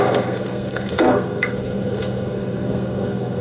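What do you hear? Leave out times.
Tapioca chips sizzling in hot oil in a pan.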